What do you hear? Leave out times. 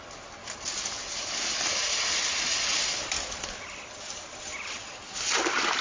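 Rustling of legs and gear pushing through tall grass.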